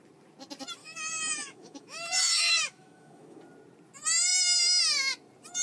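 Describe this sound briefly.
Newborn goat kids bleating.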